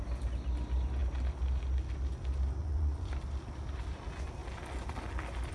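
Low wind rumble on the microphone outdoors, with a mountain bike's tyres crunching and crackling over a dirt trail as the bike rides up; the crunching clicks grow thicker over the last second or so as it arrives.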